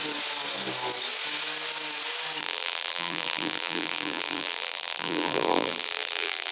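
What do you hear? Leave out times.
Angle grinder fitted with a tungsten carbide rasp disc carving into a bark-covered log. The motor gives a steady high whine with a rasping, grinding noise, and its pitch dips again and again as the disc is pressed into the wood.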